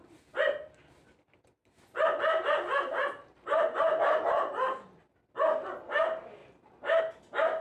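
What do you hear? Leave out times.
A dog barking repeatedly.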